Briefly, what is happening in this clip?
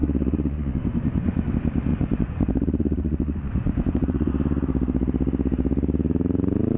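Motorcycle engine heard from the rider's seat while riding.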